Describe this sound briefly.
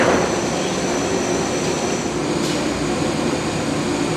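Steady hum of equipment in a liquid-nitrogen cryogenic storage room.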